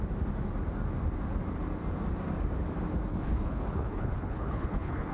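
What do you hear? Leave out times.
Steady low rumble of a Honda scooter being ridden through traffic, its engine and road noise mixed with wind on the microphone, with other traffic around it.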